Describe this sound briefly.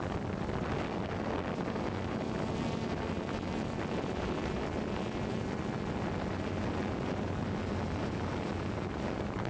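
DJI Phantom 2 quadcopter's four motors and propellers running steadily as it hovers, heard from the GoPro on its airframe, with a steady hum and gusting wind buffeting the microphone.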